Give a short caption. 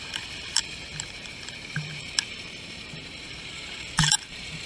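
Scattered sharp clicks and knocks, a few of them loud, over a faint steady hiss, picked up underwater by a camera in its housing as it is towed along with a fishing rig.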